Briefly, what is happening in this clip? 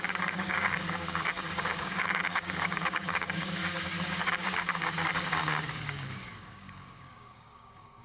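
Multirotor drone's electric motors and propellers buzzing right beside the on-board camera's microphone, with rough wind noise from the prop wash.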